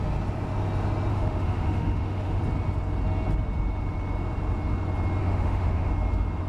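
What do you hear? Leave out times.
1970 Chevrolet truck's engine running steadily under way, heard from inside the cab with road and wind noise.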